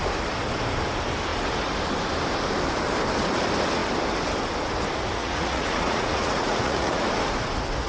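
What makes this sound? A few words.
ocean waves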